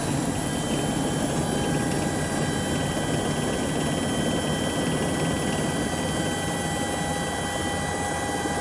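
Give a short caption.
Light helicopter's engine and rotors running steadily, heard from inside the cockpit, with a steady high-pitched whine over the dense rotor noise.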